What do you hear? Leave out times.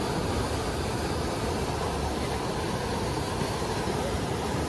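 Standing river wave rushing steadily: a constant, even whitewater noise with no breaks.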